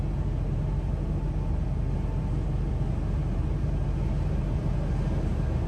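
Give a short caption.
Peterbilt 579 semi truck running down the highway at a steady speed.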